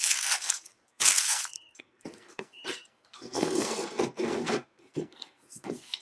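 Crinkly shoebox wrapping rustling and crumpling as it is grabbed and pulled about. There are two loud bursts in the first two seconds, then softer, broken rustling.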